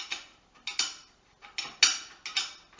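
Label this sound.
ratchet wrench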